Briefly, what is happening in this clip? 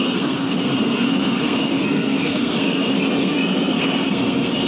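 Steady outdoor background: a constant low hum with faint, short bird chirps scattered through.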